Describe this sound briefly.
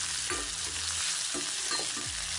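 Sliced onion frying in butter and oil in a hot pan, sizzling steadily while being stirred, with scrapes and light knocks against the pan.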